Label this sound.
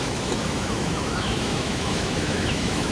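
outdoor ambience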